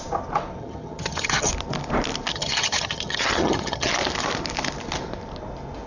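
Foil wrapper of an Optic basketball trading-card pack being torn open and crinkled: a run of sharp crackles, loudest a little past the middle.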